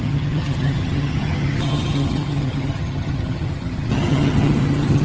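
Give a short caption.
A moving vehicle's steady low rumble of engine and road noise.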